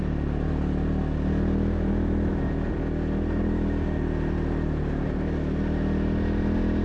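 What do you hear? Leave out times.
A motor vehicle engine running steadily while under way.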